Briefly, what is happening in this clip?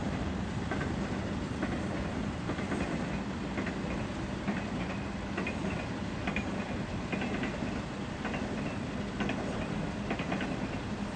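Double-stack intermodal container freight train rolling past: a steady noise of steel wheels on the rails, with frequent small clicks over the joints.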